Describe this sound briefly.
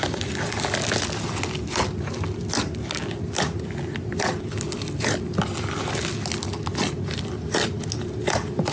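Hands squishing and pulling slime studded with crunchy add-ins: scattered sharp pops and crackles over a faint steady hum.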